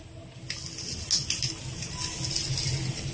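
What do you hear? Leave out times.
Hand-held idiyappam press being squeezed, pushing soft rice-flour dough out as thin strings onto a cloth: light clicks and creaks from the press, with a soft squishing rustle between them.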